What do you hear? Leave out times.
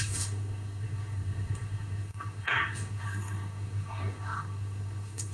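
Scissors snipping curly red chillies into short pieces: a scattered run of sharp, crisp snips.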